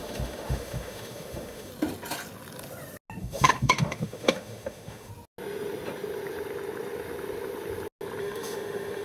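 A pot of chicken and tomatoes simmering, then several sharp clatters as the metal pot lid is set on and handled, between about three and five and a half seconds in. After that, a pot of broth boiling with a steady bubbling hiss.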